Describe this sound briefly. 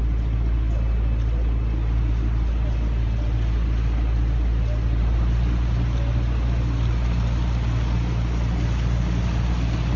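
A sailing yacht's auxiliary engine running steadily as the boat motors along.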